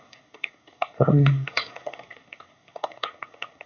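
Typing on a computer keyboard: a run of separate, faint key clicks, coming faster in the second half.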